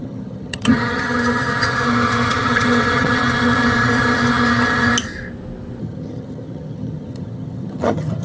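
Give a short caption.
K2 stainless-steel sump pump's electric motor running dry with a steady hum and whine.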